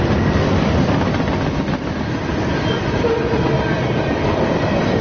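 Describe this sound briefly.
Long freight train of boxcars and tank cars rolling past at about 39 mph: a steady rumble and clatter of steel wheels over the rails, with thin high wheel squeal ringing over it.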